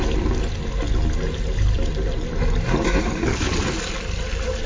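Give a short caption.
Yanmar 4JH5E four-cylinder marine diesel running with a steady low rumble at the stern exhaust outlet.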